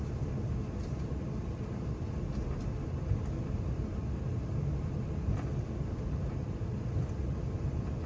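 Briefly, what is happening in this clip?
Cabin noise of an Embraer E190-E2 taxiing: the steady low rumble of its Pratt & Whitney PW1900G geared turbofans at low thrust, heard through the fuselage.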